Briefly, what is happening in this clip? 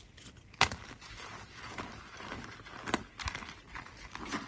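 Hands squeezing and crumbling damp, powder-coated clumps in a bowl of white powder: an irregular run of crunching, crackling squishes with scattered sharp snaps.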